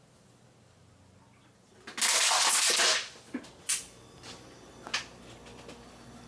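Cups and saucers clattering against each other and the countertop. A rapid burst of clinks comes about one and a half seconds in, followed by a couple of single sharp knocks.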